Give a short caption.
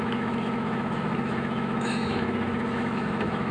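A small engine running steadily, a constant low hum.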